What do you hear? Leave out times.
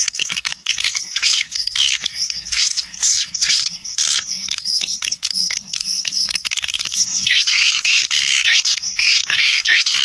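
Recorded swiftlet calls used as a swiftlet-house lure. Edible-nest swiftlets keep up a dense, continuous chatter of rapid high chirps and clicking twitters.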